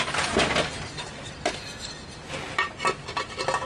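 Irregular light clinks and taps of the pieces of a broken, cracked framed horse plaque knocking together as it is handled, with a quick cluster of them in the second half.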